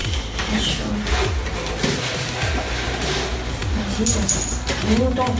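Light plastic clicks and knocks of LEGO pieces being handled and turned on a LEGO baseplate on a tabletop, with a couple of sharper clicks about two-thirds of the way through.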